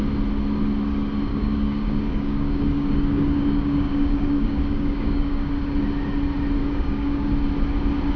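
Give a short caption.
Running sound heard inside the motor car MoHa E217-1 of a JR East E217 series train, which has MT68 traction motors and a Mitsubishi IGBT inverter. There is a steady low motor hum over the constant rumble of wheels on rail.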